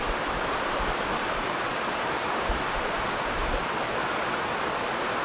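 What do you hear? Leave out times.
Steady rushing of a mountain stream, with irregular low rumbles of wind on the microphone.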